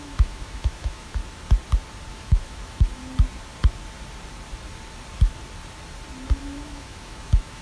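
Fingertips tapping a smartphone touchscreen while typing on its on-screen keyboard: faint, irregular soft thumps, one to three a second. A faint steady hum lies beneath.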